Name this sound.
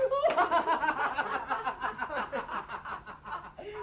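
laughter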